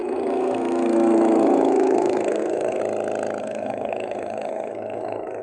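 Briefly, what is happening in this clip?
Propeller engine of a homebuilt Hummel Ultracruiser light aircraft in a low flyby.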